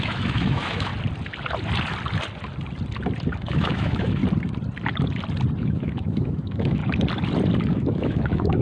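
Wind buffeting the microphone, with sea water lapping and splashing against the hull of a small outrigger canoe.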